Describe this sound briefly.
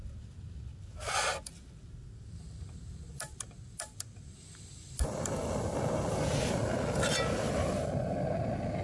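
Canister gas camping stove: two sharp metal clicks as its pot-support arms are swung out.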